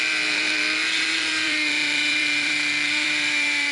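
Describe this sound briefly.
Dremel rotary tool with a worn-down cut-off wheel grinding an oil groove into a line-bore-bar bushing: a high steady motor whine.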